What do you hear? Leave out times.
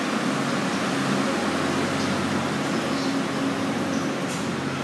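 Cassiopeia sleeper train and its electric locomotive moving slowly through the station.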